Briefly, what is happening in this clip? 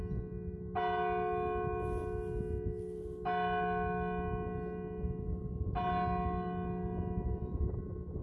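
A single large church bell, the church's lowest bell tuned to G-flat, striking the hour.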